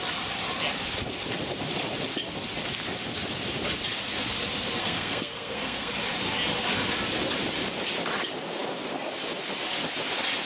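Strong wind buffeting the microphone: a steady rushing noise with scattered small knocks.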